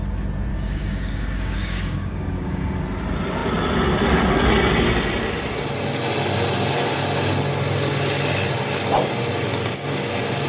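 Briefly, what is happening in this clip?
Drill press motor running steadily while its bit bores into a black pakkawood knife-handle block.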